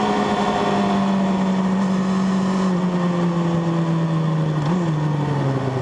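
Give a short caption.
Sport motorcycle engine heard from on board at track speed.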